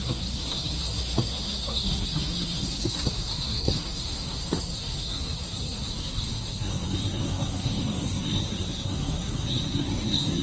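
Swamp insects calling in a steady high-pitched chorus that turns into an even pulsing chirp about two-thirds of the way through. A few faint clicks.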